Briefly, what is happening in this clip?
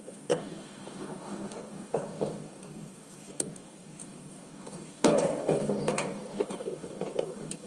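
Milwaukee M12 Fuel cordless driver running in short spurts to drive in a screw.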